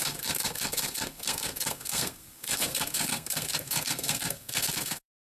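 Manual typewriter typing: a rapid run of clacking keystrokes, with a brief pause about halfway, that stops abruptly about four and a half seconds in.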